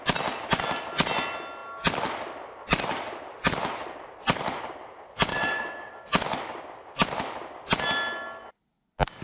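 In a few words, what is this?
pistol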